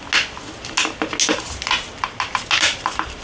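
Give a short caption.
Plastic housing parts of an impact driver clicking and knocking as they are handled and fitted together.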